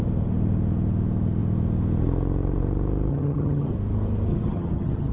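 Harley-Davidson Forty-Eight's 1200 cc V-twin, fitted with Screamin Eagle Street Cannon mufflers, running at road speed under way, with wind noise on the mount-level microphone. A second, higher engine note joins for a second or two in the middle as the Simson mopeds are overtaken. The Harley's note changes about four seconds in.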